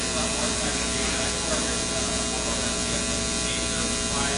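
Steady electrical mains hum over low room noise, with a faint, distant voice of an audience member asking a question away from the microphone.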